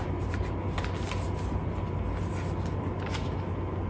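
Pages of a large book being turned by hand: soft paper rustles and flicks, several in the first second and a half and one more near the end, over a steady low hum.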